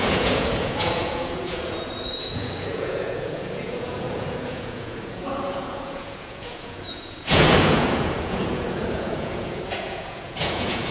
visite de la prison
enregistré lors du tournage fleur de sel darnaud selignac france tv